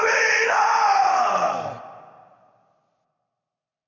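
Drawn-out vocal sound falling in pitch, fading out about two and a half seconds in, then silence.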